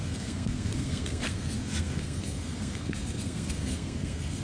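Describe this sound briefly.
Red marker pen writing on a whiteboard: faint, short scratchy strokes and light taps as each letter is drawn.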